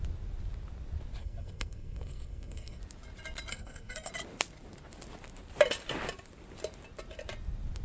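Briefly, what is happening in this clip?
Metal camp cookware clinking and scraping as it is handled at a small wood fire.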